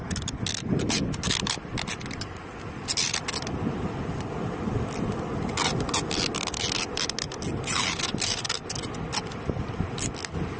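Clear adhesive tape being pulled off its roll in many short, sharp rips as it is wound around a drink can, over a steady rush of wind and sea surf.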